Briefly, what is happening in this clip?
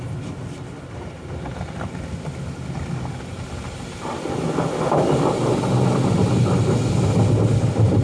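Automatic car wash heard from inside a truck's cabin: a steady rumble of water and foam spraying over the windshield and body.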